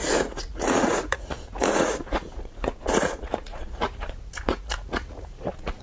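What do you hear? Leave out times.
Close-miked eating sounds of a person working through a cup of luosifen (river-snail rice noodles): repeated slurps of noodles and wet chewing, with many sharp clicking mouth sounds.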